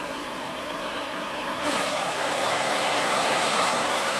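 High-speed paper sheeting machine running, a steady whirring mechanical noise that grows louder about two seconds in.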